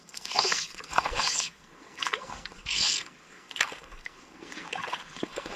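Lake water splashing and sloshing in short, irregular bursts, a fish being handled and let go at the surface, with small clicks between.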